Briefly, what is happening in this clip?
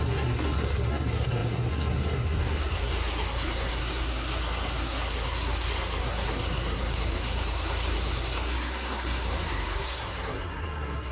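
Engine of a Wood-Mizer portable band sawmill running steadily as the band blade cuts through a log.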